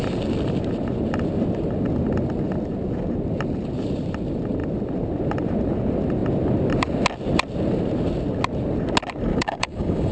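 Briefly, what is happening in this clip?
ATV running steadily as it ploughs through deep snow, heard as a dense low rumble with scattered sharp knocks.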